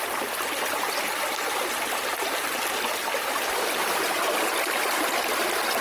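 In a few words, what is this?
creek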